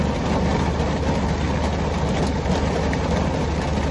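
Heavy rain drumming on a car's roof and windows, heard from inside the cabin, over a steady low hum.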